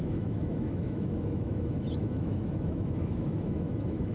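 Steady jet airliner cabin noise on the landing approach: a loud, even rumble of engines and airflow, heard from inside the cabin at a window seat over the wing.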